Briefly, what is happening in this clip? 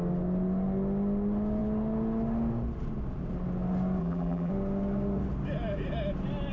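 Tuned Mk7 Golf GTI's turbocharged 2.0-litre four-cylinder heard from inside the cabin, pulling under throttle.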